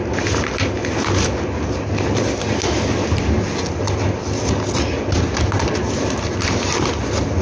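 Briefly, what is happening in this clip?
Newspaper pages rustling and crinkling as they are cut with scissors and handled, with sharp snips and paper clicks scattered irregularly throughout.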